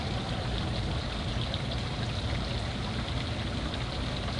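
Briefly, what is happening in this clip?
Steady outdoor ambience: an even hiss over a low rumble, with no distinct events.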